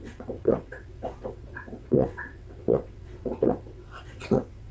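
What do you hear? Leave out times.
A person gulping milk from a carton.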